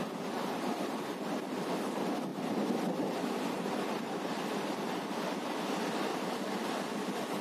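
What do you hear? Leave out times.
Electric suburban local train running at speed, heard from inside the coach: a steady noise of wheels on rail mixed with wind, with no clear rhythm.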